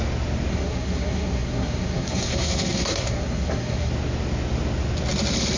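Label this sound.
sewing machine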